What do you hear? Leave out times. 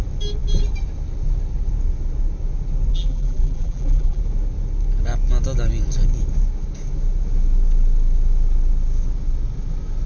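Road traffic heard from a moving vehicle in city traffic: a steady low rumble of engines and tyres.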